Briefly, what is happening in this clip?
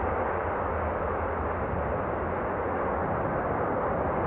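Airbus A400M's four turboprop engines and propellers running loudly as the aircraft rolls out down the runway after landing.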